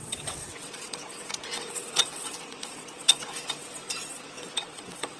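Scattered metallic clicks and clinks of a new brake pad being seated into the front caliper bracket of a Toyota Corolla, the pad's steel backing plate and clips knocking against the bracket. The sharpest click comes a little past halfway.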